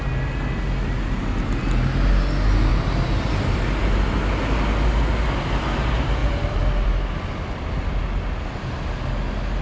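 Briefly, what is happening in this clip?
City road traffic: motor vehicles passing on the street, a steady low rumble of engines and tyres.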